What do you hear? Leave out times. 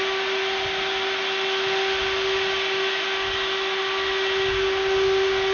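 Smoke-ejector ventilation fan running steadily: an even, steady whine over a rush of blown air.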